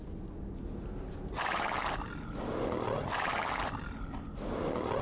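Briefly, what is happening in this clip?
Horses snorting in several short breathy puffs.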